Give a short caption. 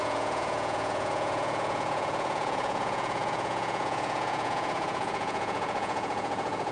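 Skid-steer's hydraulic breaker hammering a concrete floor: a loud, rapid, continuous pounding of the chisel.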